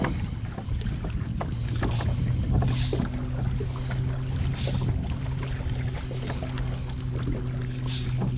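A boat's electric trolling motor runs with a steady low hum, under wind rumbling on the microphone.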